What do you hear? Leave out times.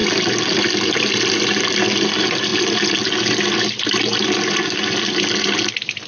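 Tap water running steadily into a stainless-steel sink.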